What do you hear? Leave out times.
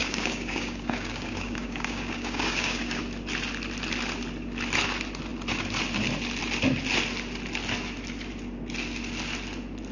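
Thin plastic courier mailer bag crinkling and crackling as it is sliced open with a utility knife and handled, in dense irregular rustles and small clicks, over a steady low hum.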